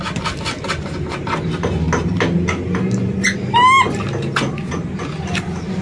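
Baby monkey giving one short, high squeal about three seconds in, over a run of light clicks and taps.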